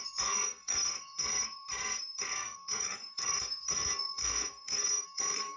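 Vintage Simplex fire alarm system in alarm after its pull station is pulled: horns sounding loud, even pulses about twice a second (march time), each pulse a harsh buzzing tone.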